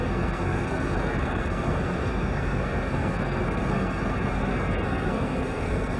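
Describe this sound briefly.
A small tour boat's motor drones steadily over the rush of churning water below a large waterfall, heard from aboard the boat.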